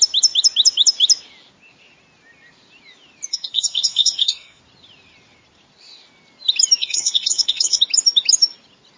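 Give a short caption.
European goldfinch singing in short phrases of fast, evenly repeated high notes.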